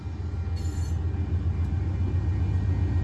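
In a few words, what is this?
train horn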